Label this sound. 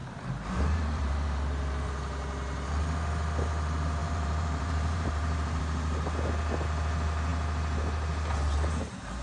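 wheel loader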